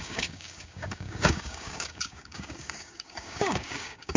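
Cardboard box being cut and pulled open: packing tape and flaps tearing and rustling, with plastic wrap crinkling. There are a few sharp cracks, a strong one about one and a half seconds in.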